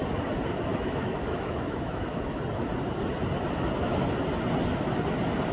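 Pacific Ocean surf breaking in rows of whitecaps and washing up a sandy beach: a steady rushing roar that swells slightly about two-thirds of the way through.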